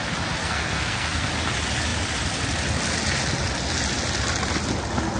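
Tyres hissing on a wet, slushy street as a car passes, swelling in the middle and easing near the end.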